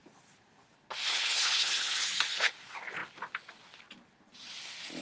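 Paper index cards being handled and slid across carpet: two stretches of scraping, rustling paper, with a few light ticks in between.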